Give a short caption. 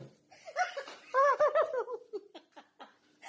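Women laughing heartily in two bouts of rapid, high-pitched ha-ha-ha.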